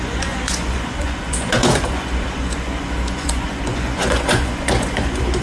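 Scissors snipping thin metal sheet: a few sharp snips and clicks, the loudest about one and a half seconds in, then light crinkling and clicks around four and a half seconds in as the cut strip and scissors are handled.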